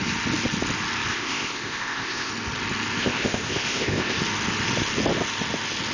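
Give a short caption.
John Deere 6125R tractor's diesel engine running steadily under load while the John Deere 115 shredder behind it chops buckwheat stalks, with scattered short clicks; it grows steadily louder as the tractor approaches.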